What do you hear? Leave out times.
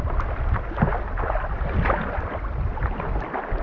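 Sea kayak under way in choppy water: paddle blades dipping and splashing and small waves slapping the hull, with wind rumbling on the microphone.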